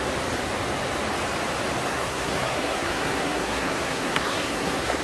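Steady rushing of a fast mountain stream, the Partnach, running over rocks and rapids in a narrow gorge.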